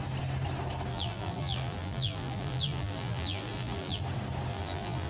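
A small bird calling: six short, thin whistles, each falling in pitch, about two a second, over a steady low hum.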